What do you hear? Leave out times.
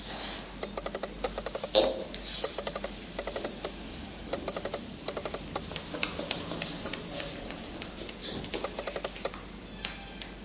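A toddler's short vocal squeals.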